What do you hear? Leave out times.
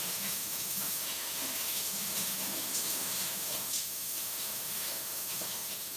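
Shower running.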